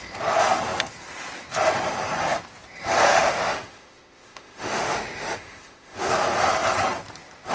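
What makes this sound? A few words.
handling noise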